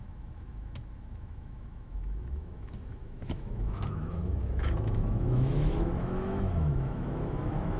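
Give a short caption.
A turbocharged 2.0-litre four-cylinder petrol car accelerating hard from a standstill, heard from inside the cabin.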